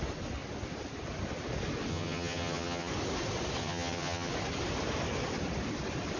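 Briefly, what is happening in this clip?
Steady rushing roar of a large waterfall pouring over the cliff beneath the bridge, mixed with wind on the microphone.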